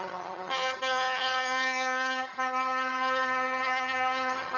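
Lorry air horn sounding a long held blast, starting just under half a second in with brief breaks about half a second in and again past halfway, over a passing diesel lorry's low engine rumble.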